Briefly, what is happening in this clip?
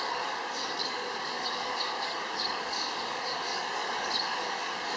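Outdoor ambience.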